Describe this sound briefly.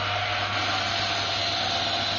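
Belt-driven electric cutting machine running steadily with its small rotary cutter carving round scallop cuts into a wooden cricket bat.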